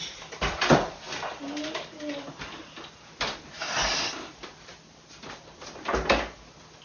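Clunks and knocks of upright vacuum cleaners being set down and handled: a few separate thumps, the loudest about half a second in and again about six seconds in.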